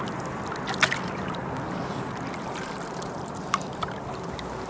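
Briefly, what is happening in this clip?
Canoe being paddled on a river, heard as wind and water noise on a phone's microphone with a few sharp knocks.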